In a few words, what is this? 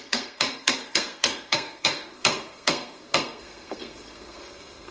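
hammer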